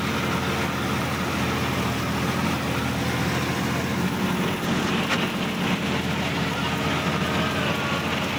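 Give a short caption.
Sonalika DI-50 RX tractor's diesel engine running steadily as the tractor drives across a grass field, heard close up from the driver's seat.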